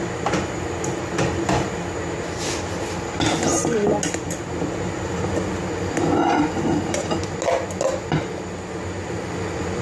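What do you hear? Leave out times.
A metal cooking pot and utensil clinking, knocking and scraping while cooked rice is emptied from the pot into a glass bowl.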